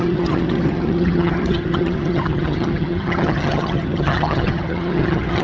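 Sea kayak under way on calm sea: water lapping and paddle splashes against the hull, with wind buffeting the microphone. A steady low hum runs underneath throughout.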